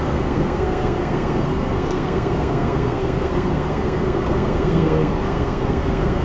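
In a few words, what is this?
fan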